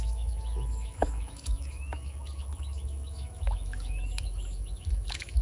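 Birds chirping in many short, quick calls over a steady low rumble, with a few sharp clicks.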